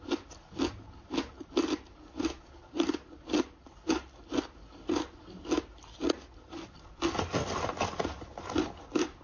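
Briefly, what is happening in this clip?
Crushed and shaved ice being chewed close to the microphone.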